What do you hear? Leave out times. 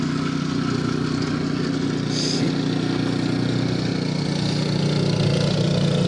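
Remote-controlled two-stage snowblower's engine running steadily as the machine clears snow and throws it from the chute.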